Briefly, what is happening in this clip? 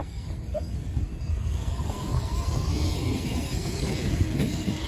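Traxxas Maxx 4S electric RC monster truck driving across grass.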